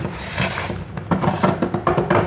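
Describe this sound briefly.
Scissors cutting through a stiff sheet of aluminium oxide abrasive paper, with the paper crackling and rustling as it is handled and smoothed down, in irregular bursts of snips and scrapes over a steady low hum.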